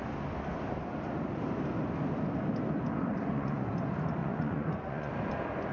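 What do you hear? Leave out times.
Airbus A380-841's four Rolls-Royce Trent 900 turbofans and airframe on final approach with gear down.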